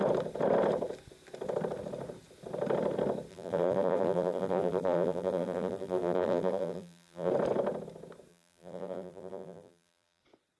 Ile percée, a piezo on a mast with wind, Zoom H6
Moëlan-sur-Mer, France